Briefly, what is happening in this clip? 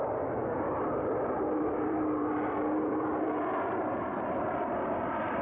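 Single-engine F-35A Lightning II fighter jet, powered by its Pratt & Whitney F135 turbofan, flying past overhead with loud, steady jet noise. A swirling, phasing sweep dips and rises through the noise as it passes.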